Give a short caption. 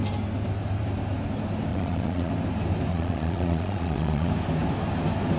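Sany SCM2000 road milling machine at work, its diesel engine a steady drone under the grinding of the machine.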